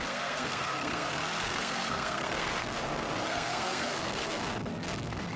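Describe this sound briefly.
American muscle car doing a burnout: the engine held at high revs while the rear tyres spin and smoke.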